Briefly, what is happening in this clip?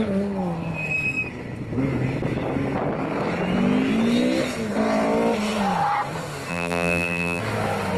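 Mk2 Ford Escort rally car's engine revving hard, its pitch climbing and dropping back over and over through the gear changes, with a few short tyre squeals.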